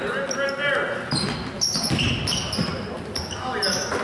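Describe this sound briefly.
A basketball being dribbled on a hardwood gym floor, with sneakers squeaking in short high chirps and indistinct voices calling out in the echoing gym.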